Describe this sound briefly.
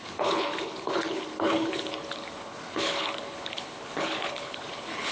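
Beef and green peppers sizzling steadily in a large metal pan.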